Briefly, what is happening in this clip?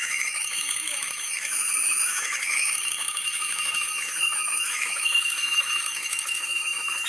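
Steel knife blade being ground on a pedal-driven bicycle grinding stone: a steady, high grinding hiss with a whine that rises and falls in pitch as the blade is worked along the wheel.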